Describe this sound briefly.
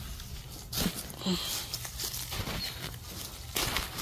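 Gloved hands rummaging through loose soil, roots and dry leaves in a grow bag, with soft, irregular rustling and scraping.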